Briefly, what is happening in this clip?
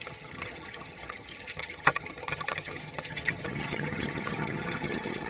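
Muffled underwater sound through a camera housing: scuba regulator exhaust bubbles gurgling and rushing in surges that swell and fade.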